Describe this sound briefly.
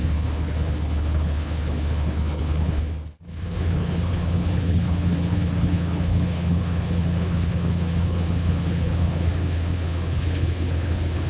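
Leyland truck's 411 diesel engine running steadily while the truck drives, heard from inside the cab as a low, even drone.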